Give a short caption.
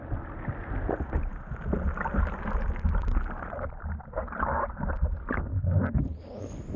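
Muffled churning and gurgling of whitewater as a breaking wave washes over a paddleboard-mounted action camera and holds it underwater, with a deep rumble and irregular surges.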